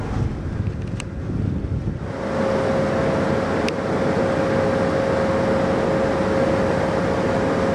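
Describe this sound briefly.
Slipway winch machinery hauling the boat cradle up the rails on its chain.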